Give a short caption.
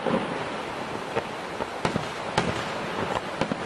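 Aerial firework shells bursting in a fireworks display: many sharp bangs at irregular intervals over a continuous dense din.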